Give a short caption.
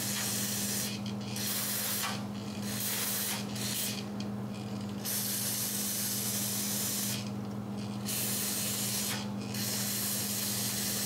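Aerosol spray cleaner hissing through its straw onto a chainsaw carburetor, flushing its parts and passages. A few quick short squirts come first.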